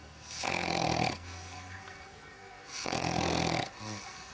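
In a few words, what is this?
dog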